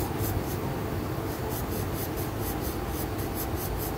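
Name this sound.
pencil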